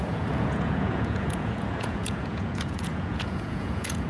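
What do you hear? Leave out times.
A small hatchet striking a lithium-ion phone battery lying on a phone.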